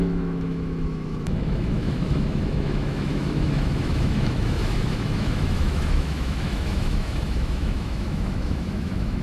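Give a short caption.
Junkyard LS-swapped 5.3 V8 in a small speedboat running at high revs.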